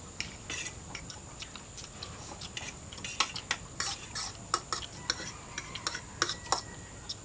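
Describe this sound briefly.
Spoons and forks clinking and scraping on ceramic plates while eating, in many irregular sharp clicks, over a faint steady high whine.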